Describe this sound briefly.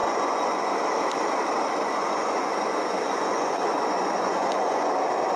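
Steady noise of road traffic.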